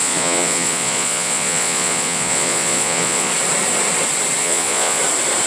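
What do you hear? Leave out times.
Pressure-washer lance spraying water onto a car's bodywork: a loud, steady hiss.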